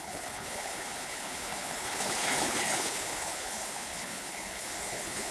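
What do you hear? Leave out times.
Sea surf breaking and washing up in choppy waves.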